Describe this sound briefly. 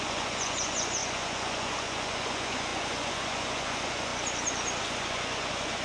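Grey wagtail singing.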